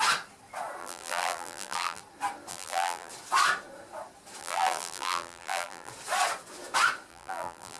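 Heavy, rhythmic breathing from a person exerting themselves in repeated judo foot-sweep drills, with short breaths coming about one to two times a second.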